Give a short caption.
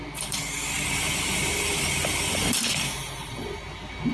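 Small electric RC helicopter's motor and rotors whirring as they spin on the carpet with one 3D-printed rotor blade fitted, and the helicopter does not lift off.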